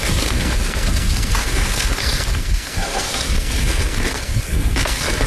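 Mountain bike riding fast down a dirt trail: wind buffets the microphone with a loud, constant low rumble, over the hiss of tyres on dirt and leaves, with scattered clicks and rattles from the bike over bumps.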